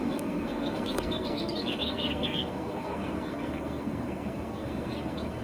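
A small bird chirping in quick runs of short high notes, about half a second in and again near the end, over a steady low rumble.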